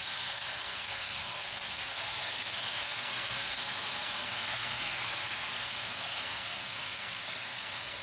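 Thin rice-flour dosa batter sizzling on a hot oiled tawa over a high flame: a loud, steady hiss that eases slightly toward the end.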